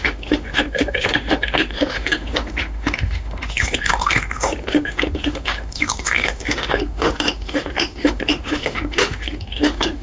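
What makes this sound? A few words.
chewing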